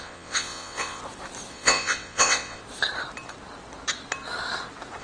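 Metal spoon stirring slime in a ceramic plate: irregular sharp clinks against the plate, each ringing briefly, with soft wet scraping between them as glue and borax water are mixed.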